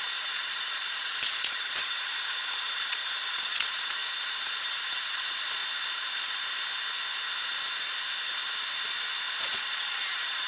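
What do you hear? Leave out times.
Steady hiss with a constant high whine, broken by scattered sharp clicks and crackles.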